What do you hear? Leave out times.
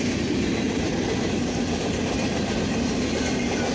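Empty intermodal flatcars of a Union Pacific freight train rolling past: a steady rumble and clatter of steel wheels on the rails.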